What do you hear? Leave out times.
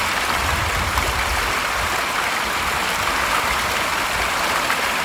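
Clear stream water spilling in a small fall over a log weir into a shallow pool: a steady rushing splash.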